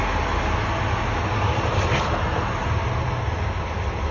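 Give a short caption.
A steady low rumble with a light hiss over it, unchanging throughout.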